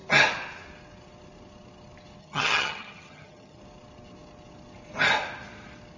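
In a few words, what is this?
breathing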